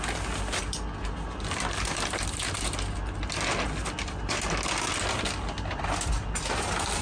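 Handling noise from unpacking speargun parts: light clicks and knocks with rustling of packaging, loudest about four and a half seconds in.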